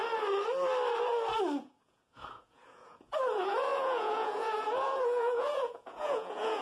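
A man imitating an elephant's trumpet with his voice: long, high, wavering calls, three of them, with a short break about one and a half seconds in.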